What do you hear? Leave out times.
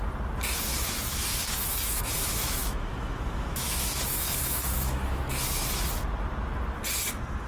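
Aerosol spray paint can hissing in long sprays broken by short pauses, over a low pulsing rumble.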